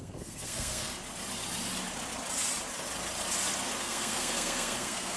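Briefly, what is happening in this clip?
1924 Bullnose Morris Cowley's four-cylinder side-valve engine running as the open car is driven slowly, its pitch rising and falling a few times.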